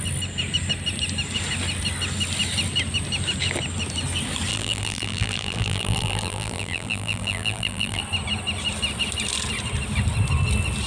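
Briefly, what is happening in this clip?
Outdoor ambience with a rapid, repeating high chirping trill that comes and goes, over a steady low rumble on the phone microphone, with a few faint clicks.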